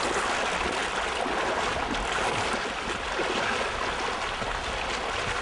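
Shallow river riffle running over rocks: a steady rush of water.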